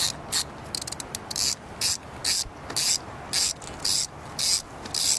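Hand ratchet with an 8 mm Allen bit backing out the drain plug on an excavator final drive cover. Each back-swing gives a short burst of rattling pawl clicks, about two a second, with a quicker run of clicks about a second in.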